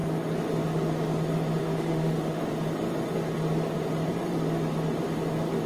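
Steady low hum of a running household appliance, one constant tone over an even hiss that does not change.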